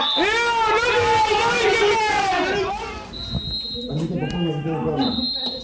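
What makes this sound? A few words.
voices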